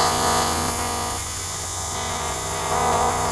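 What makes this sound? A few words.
TIG welder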